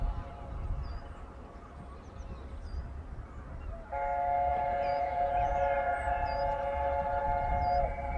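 LNER A4 steam locomotive's chime whistle sounding a chord of several notes: a held note fading away at the start, then a long loud blast from about four and a half seconds in that lasts about four seconds. A low rumble of the train runs underneath, and birds chirp now and then.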